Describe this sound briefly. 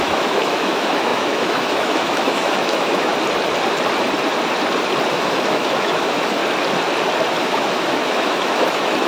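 Shallow, rocky stream flowing over stones: a steady, even rush of water.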